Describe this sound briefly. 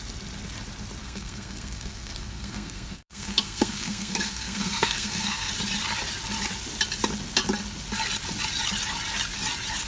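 Diced onion and red pepper sizzling in oil in a stainless steel stockpot, stirred with a spoon that scrapes and clicks against the pot.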